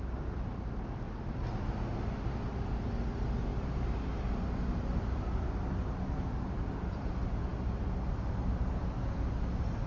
Cianjhen District, Kaohsiung - Construction noise
Construction noise, Traffic Noise, Sony PCM D50
高雄市 (Kaohsiung City), 中華民國, 5 April